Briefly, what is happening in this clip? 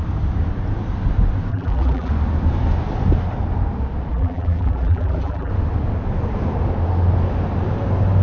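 Street traffic going by with a steady low rumble.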